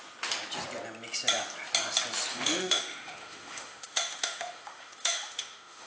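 A fork stirring and clinking against a glass bowl, mixing flour and eggs into batter: a fast, irregular run of clinks and scrapes.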